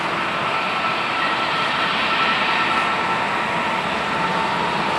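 Jet engines of a wide-body twin-engine airliner landing: a steady roar with a thin whine over it, getting a little louder in the second half as the plane touches down and rolls out.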